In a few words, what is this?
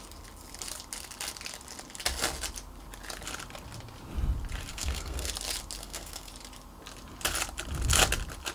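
card pack wrapper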